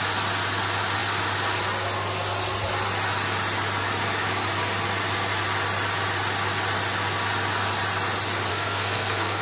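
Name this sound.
vacuum cleaner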